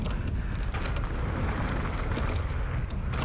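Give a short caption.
Wind rumbling on the microphone of a camera riding along on a mountain bike going down a dirt trail, with tyre noise and scattered clicks and rattles from the bike.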